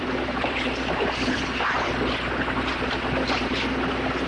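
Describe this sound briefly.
Steady background noise of a lecture hall on an old cassette recording: hiss with a low, steady electrical hum and a few faint soft sounds.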